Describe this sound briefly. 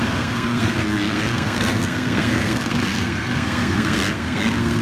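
Motocross bikes racing on a dirt track, their engines revving up and down as riders go past and over the jumps.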